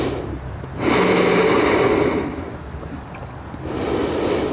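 A woman's slow, deep breaths, heard as soft rushing swells: the strongest about a second in, another near the end.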